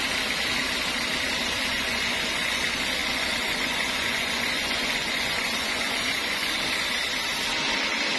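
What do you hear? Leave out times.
Sawmill band saw running steadily as it rips a board from a teak log, the blade and its drive giving a steady whine over the cutting noise.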